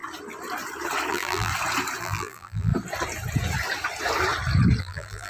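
Small sea waves lapping and trickling among granite boulders at the waterline, an even wash of water noise, with a few low thumps now and then, the strongest about four and a half seconds in.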